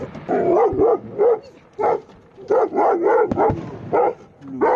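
A dog barking repeatedly, about two barks a second. Two dull firework bangs come in about one and three and a half seconds in.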